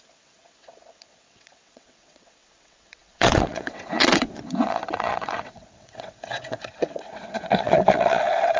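A speargun fired underwater: a loud sharp crack about three seconds in and a second sharp knock under a second later, then irregular scraping and knocking.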